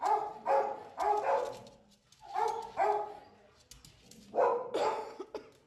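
Young retriever-ridgeback mix dog barking, about eight sharp barks mostly in quick pairs, stopping a little after five seconds.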